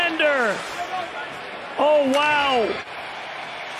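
A male commentator's voice in two drawn-out exclamations, one falling in pitch at the start and another about two seconds in, over faint arena background noise.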